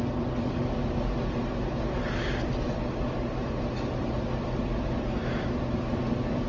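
A steady mechanical hum with a constant low tone, and a few faint clicks about two and a half and five and a half seconds in.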